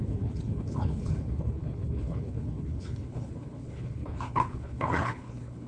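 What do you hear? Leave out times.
Close-up eating sounds: chewing and mouth smacks.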